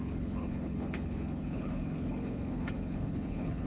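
Tata Ace mini truck's two-cylinder diesel engine running steadily at cruising speed, heard from inside the cab along with road noise. A couple of light clicks are heard.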